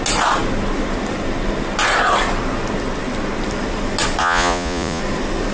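Metal spatula scraping against a metal pan while stirring thick, oily green-chilli pickle: a few short strokes, with a longer scrape about one and a half seconds in.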